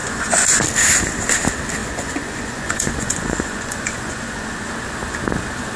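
A few sharp plastic clicks and taps from a small plastic cube LED clock being handled and turned over, the loudest click under half a second in, over a steady hiss.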